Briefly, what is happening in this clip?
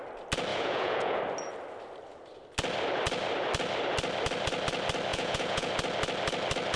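Standard Manufacturing Model A AR-15 firing 5.56 rounds.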